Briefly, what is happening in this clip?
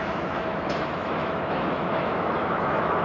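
Boeing 737-300's CFM56-3 jet engines at taxi power: a steady rushing hum with a faint whine, growing slowly louder as the aircraft passes close by.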